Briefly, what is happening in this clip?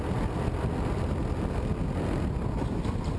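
Go-kart engine heard from on board the kart, running hard through a lap with its pitch rising and falling as the driver accelerates and slows for corners, over a heavy steady rumble.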